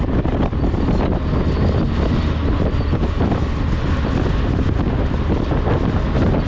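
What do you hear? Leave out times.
Strong gusty wind buffeting the microphone of a moving vehicle: a loud, steady low rumble with faint steady tones underneath.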